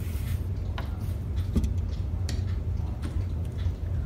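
Light clicks and taps at uneven intervals from small tools and material being handled on a workbench, with a short scratchy rustle at the start, over a steady low hum.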